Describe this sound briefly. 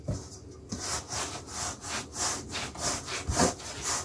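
Hands kneading a stiff sourdough dough in a floured stainless steel bowl.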